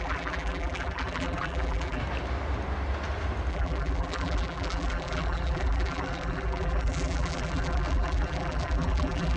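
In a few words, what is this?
passenger train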